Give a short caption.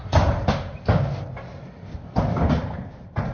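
Corrugated galvanised iron sheets being pulled down by hand, giving a series of sharp metallic bangs and rattles at irregular intervals as the sheets flex and strike each other.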